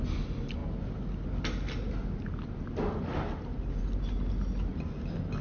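Eating sounds: a few irregular chewing and mouth noises with light knocks of utensils on dishes, the biggest about three seconds in.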